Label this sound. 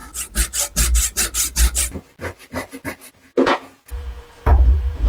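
hacksaw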